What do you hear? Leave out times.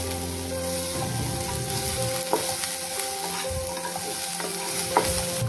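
A spatula stirs dry instant noodles and vegetables frying in a black kadhai, with a steady sizzle and scattered clicks and scrapes of the spatula against the pan.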